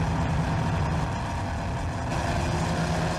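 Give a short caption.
1965 MGB race car's rebuilt 1798cc four-cylinder engine heard from the cockpit at racing speed, running hard at high revs with its pitch climbing steadily as it accelerates along the track.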